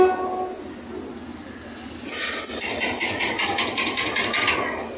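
Passenger train pulling slowly out of a station. A short steady tone fades out in the first moment, then a fast, even run of sharp high-pitched clicks and rattling, about six a second, lasts roughly two and a half seconds before it dies away.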